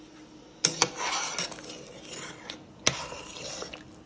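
Pieces of oxtail going into a steel pot of boiling red peas: sharp clinks and splashes about a second in and again about three seconds in, over the steady bubbling of the pot.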